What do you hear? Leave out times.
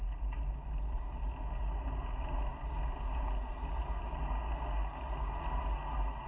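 Steady rumble of wind and riding noise on a bicycle-mounted GoPro camera during a ride, with a few brief rattles.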